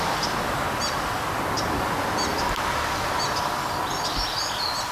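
Small birds chirping in short, repeated high calls over the steady hum of road traffic on the A12.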